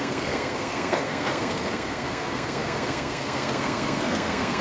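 Heavy rain pouring steadily onto open water, a dense even hiss of drops hitting the surface.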